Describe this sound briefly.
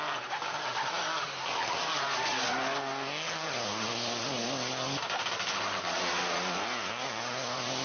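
Rally cars driven hard one after another, engines revving high and climbing in pitch with repeated stepped drops at gear changes.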